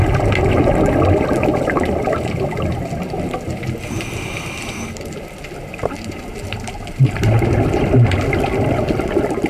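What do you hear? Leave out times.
Scuba regulator breathing heard underwater through the camera housing.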